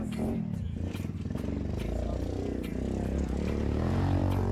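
Turbocharged 125cc four-stroke pit bike engine running as the bike rides past, revving up with a rising pitch about three and a half seconds in.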